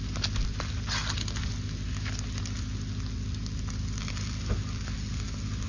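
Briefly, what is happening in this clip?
Meat in wire grill baskets sizzling over hot charcoal embers, with scattered crackles and pops from the coals, over a steady low rumble.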